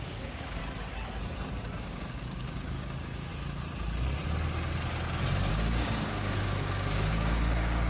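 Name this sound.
crane engine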